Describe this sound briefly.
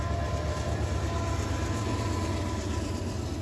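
Norfolk Southern freight train led by GE diesel locomotives approaching and passing.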